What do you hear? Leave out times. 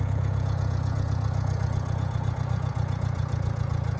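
Farm tractor engine running steadily at low speed.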